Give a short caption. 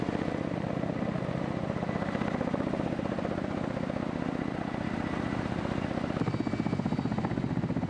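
Kamov Ka-52 attack helicopter's coaxial rotors and turboshaft engines running in flight.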